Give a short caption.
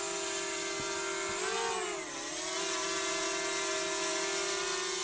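Small camera drone hovering close by, its propellers giving a steady whine.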